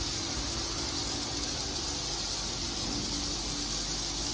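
Many swiftlets twittering together inside a concrete swiftlet house, a dense, steady high-pitched chatter with no pauses.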